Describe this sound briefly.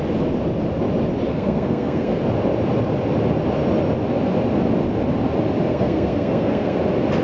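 Berlin U-Bahn train running between stations, heard from inside the car: a steady rumble of wheels on rail and traction equipment, with a few faint clicks.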